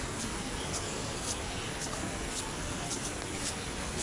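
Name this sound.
footsteps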